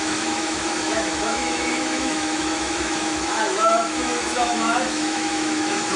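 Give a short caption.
Vitamix blender running at full speed, blending a green smoothie: a loud, steady motor whir with a constant pitch.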